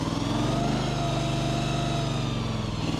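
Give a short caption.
Engine of a ride-on shed mover running under load.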